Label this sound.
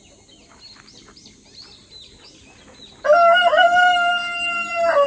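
rooster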